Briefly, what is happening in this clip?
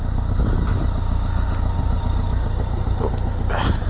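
BMW K1100LT motorcycle's four-cylinder engine running with wind and road noise, heard from a helmet-mounted camera while riding slowly through a town street.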